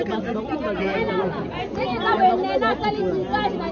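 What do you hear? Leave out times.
Several people talking at once: lively, overlapping chatter of a seated group.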